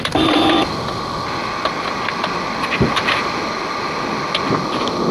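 Several faint, scattered clicks over quiet room tone, with a faint steady hum behind them: the motorcycle's switches being worked as the LED headlight is turned on and off.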